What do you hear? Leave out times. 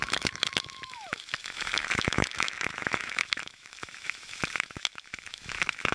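Waterfall spray pelting the camera at close range: a dense crackle of droplets striking the housing over the steady rush of falling water.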